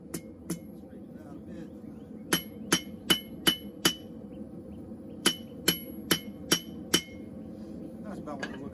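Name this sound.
hammer on anvil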